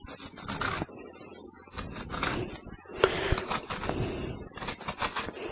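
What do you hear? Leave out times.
Knife cutting along the rib bones of a bone-in pork loin to free the ribs: faint, irregular scrapes and small clicks of the blade on bone, with soft handling of the meat on a wooden board.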